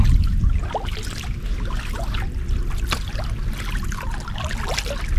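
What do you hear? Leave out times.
A kayak being paddled through calm water, with irregular small drips and splashes from the paddle and ripples lapping at the hull.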